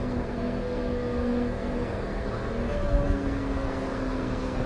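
Radio-controlled aerobatic model airplane flying overhead, its motor and propeller droning steadily, the pitch stepping up a little about three seconds in as the throttle changes.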